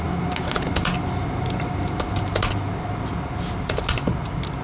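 Typing on a computer keyboard: irregular key clicks, with three louder key strikes about a second and a half apart.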